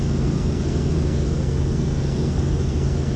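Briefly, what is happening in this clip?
Helicopter in flight, heard from on board: a steady, unbroken drone of engine and rotor with a constant low hum and a hiss of rushing air above it.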